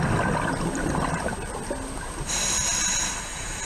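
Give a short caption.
Scuba diver breathing through a regulator, heard underwater.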